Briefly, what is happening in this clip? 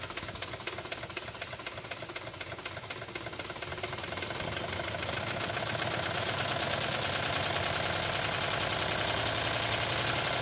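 Wilesco D32 model live steam engine running steadily.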